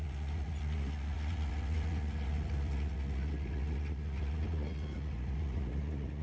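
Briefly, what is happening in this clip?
Case IH 140 tractor's diesel engine running steadily under load while pulling a John Deere 980 field cultivator through the soil.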